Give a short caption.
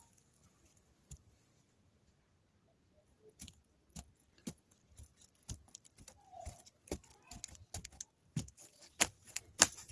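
A stick jabbing and scraping into loose soil to dig out around a plant's roots.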